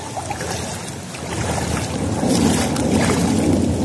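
Shallow floodwater sloshing and splashing as someone wades through it, getting louder about one and a half seconds in.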